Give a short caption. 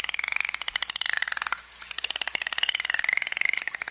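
Dolphin whistles over a fast train of clicks. The whistles rise and fall in pitch.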